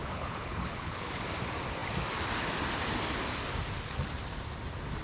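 Small waves breaking and washing up the sand at the water's edge, one swash swelling up about halfway through. Wind rumbles on the microphone underneath.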